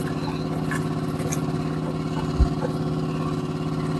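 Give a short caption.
A small engine running steadily.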